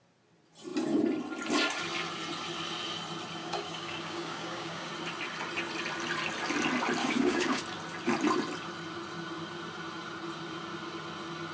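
Toilet flushing, a toilet the owner takes for an Eljer Hygeian: a sudden rush of water about a second in with a sharp click just after, swirling noisily down the bowl with strong surges near the end of the flush, then a steadier, quieter rush of water as it refills.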